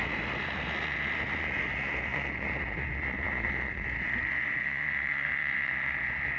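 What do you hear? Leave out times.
Motorcycle engine running steadily while riding.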